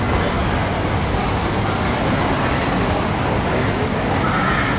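Steady street traffic noise: a continuous low rumble of motorbikes and tuk-tuks on a busy city street.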